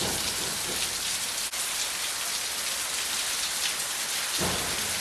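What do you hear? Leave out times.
Heavy rain pouring onto a paved road and brick sidewalk: a dense, even hiss of drops on wet pavement that holds steady throughout.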